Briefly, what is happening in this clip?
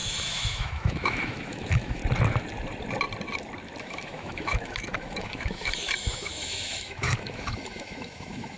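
Scuba regulator breathing underwater.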